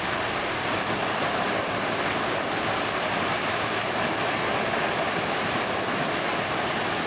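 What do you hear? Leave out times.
River dam at high water, floodwater pouring over it and churning in the whitewater below: a steady, even rushing of water.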